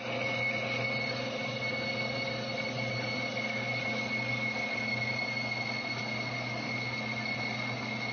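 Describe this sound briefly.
Metal lathe running, turning a stainless steel plate against a cutting tool.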